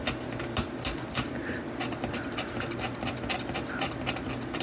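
Razor blade scraping dried watercolor paint off the paper in short, irregular strokes, a faint dry scratching, lifting the paint back to bare white paper for a highlight. A few strokes about a second in are louder.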